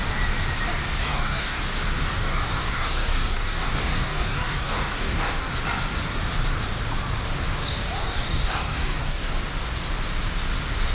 同心園, Miaoli City, Miaoli County - in the Park
Traffic sound, Bird call, The train runs through, Dog sounds
Miaoli City, Miaoli County, Taiwan, 22 March 2017